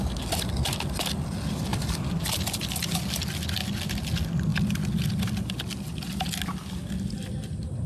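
Scattered light clicks and knocks of plastic toy trucks being handled and pushed through sand, irregular and a few each second, over a steady low rumble.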